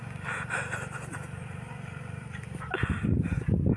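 Tractor engine running with a steady low rumble. In the last second, loud, uneven low thumps take over.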